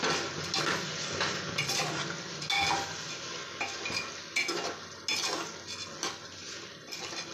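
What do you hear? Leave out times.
A metal spoon stirring rice and vegetables in a pressure cooker, scraping and clinking against the pot's sides in irregular strokes.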